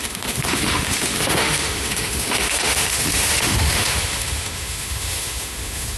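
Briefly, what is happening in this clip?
A felled hollow-cored tree going over.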